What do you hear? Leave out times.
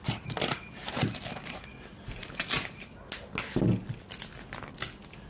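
Corrugated cardboard crackling and rustling as it is handled and cut with large kitchen scissors, in irregular snips and snaps.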